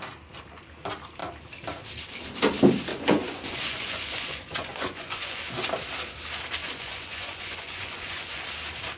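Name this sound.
water splashing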